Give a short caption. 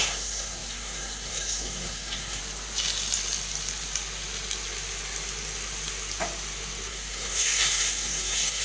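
Slices of alu vadi (colocasia leaf rolls) shallow-frying in a little oil in a non-stick frying pan: a steady sizzle with scattered small pops and clicks.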